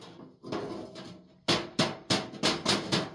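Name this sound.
knocking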